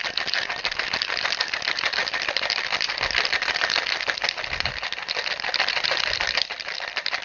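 Ice cubes rattling hard inside a Boston-style cocktail shaker, a metal tin capped over a mixing glass, shaken vigorously to chill a drink: a fast, dense, steady clatter.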